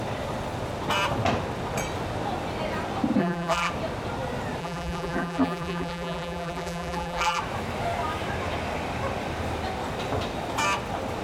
Qingyun Rd., Tucheng Dist., New Taipei City - Next market
Next market, Birds singing, Chicken sounds, Traffic Sound
Zoom H4n +Rode NT4
New Taipei City, Taiwan, February 2012